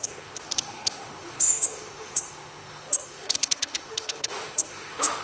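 Caged songbird giving short, high, sharp chips, mostly one at a time, with a quick run of about six a little past three seconds in.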